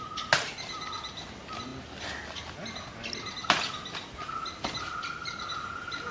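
A bird calling over and over on one high note, then holding it for a couple of seconds. Three sharp knocks come about half a second, three and a half and nearly five seconds in.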